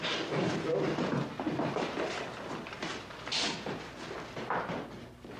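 Indistinct talking mixed with scattered knocks and clatter of equipment being handled, with a short hiss about halfway through.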